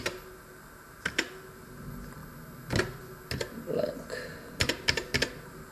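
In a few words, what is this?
floppy drive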